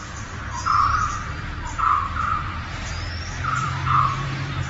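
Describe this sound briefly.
Birds calling.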